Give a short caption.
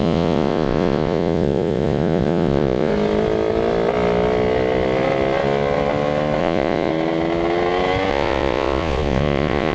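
Kawasaki Ninja 250 parallel-twin motorcycle engine with an aftermarket DG exhaust, driving a shifter buggy under acceleration.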